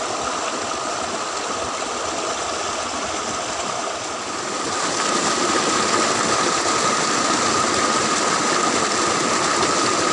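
Stream water rushing over rocks and a small waterfall, a steady noise that gets a little louder about halfway through. A faint steady high tone runs over the water.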